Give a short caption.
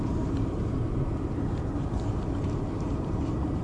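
Steady engine hum over a low rumble.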